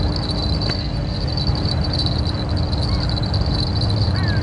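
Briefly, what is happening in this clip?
Continuous high-pitched insect trill, cricket-like, over a steady low hum and outdoor rumble.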